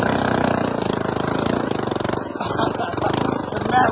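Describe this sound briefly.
Small engine of a custom mini bike with a belt torque converter, running hard under load as it climbs a steep trail, its note rising and dipping a little with the throttle, over a steady rattle of bumps and buffeting.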